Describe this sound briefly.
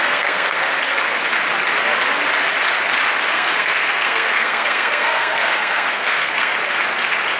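A large audience applauding steadily.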